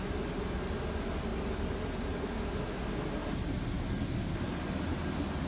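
Steady machinery noise: a low rumble with an even hiss above it, unchanging throughout.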